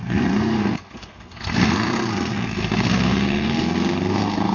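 VW Baja Bug's engine revving hard under acceleration: the revs swing up and down, drop away briefly about a second in, then climb again and are held high.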